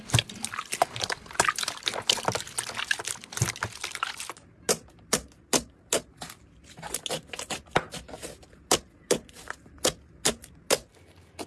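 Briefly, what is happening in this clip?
Hands squeezing and kneading slime: wet squelching with many small pops and crackles.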